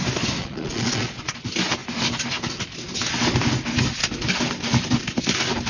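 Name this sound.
gym chalk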